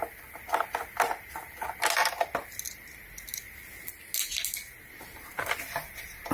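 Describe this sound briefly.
Plastic parts of a handheld vacuum clicking and knocking as its unscrewed front housing is twisted and worked loose by hand. Many irregular sharp clicks come in uneven clusters.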